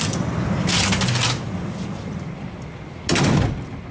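Kitchenware handled at a counter: a few light clicks and a short rattle about a second in, then a louder clatter near the end.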